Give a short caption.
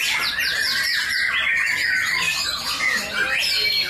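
White-rumped shama (murai batu) singing without a break, a fast, varied run of whistles and chirps.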